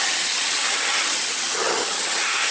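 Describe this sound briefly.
Pressure-washer jet spraying water against a car's bodywork and wheel: a steady, loud hiss that shifts a little as the jet moves over different surfaces.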